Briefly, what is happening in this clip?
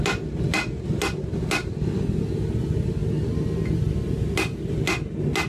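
Hand hammer striking red-hot steel on an anvil while forging a pipe tomahawk.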